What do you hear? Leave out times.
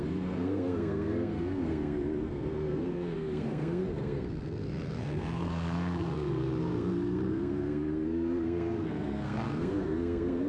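Honda XR100R's single-cylinder four-stroke engine ridden hard, revving up and falling back again and again as the throttle opens and closes and the gears change, its pitch rising and dropping many times.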